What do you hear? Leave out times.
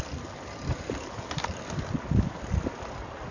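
Bicycle being ridden, with irregular low thumps and a few light clicks.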